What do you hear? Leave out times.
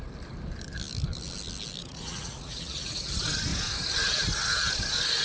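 Fishing reel being cranked.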